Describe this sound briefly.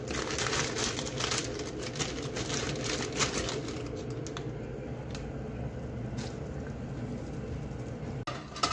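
A metal spoon clicking sharply against a ceramic bowl a few times as eggs are beaten.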